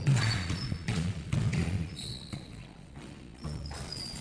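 A basketball dribbled on a hardwood gym floor, with several hard bounces in the first two seconds, and sneakers squeaking on the boards.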